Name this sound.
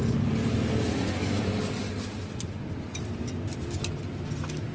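road traffic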